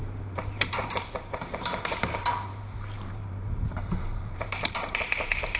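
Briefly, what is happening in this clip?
Airsoft guns firing.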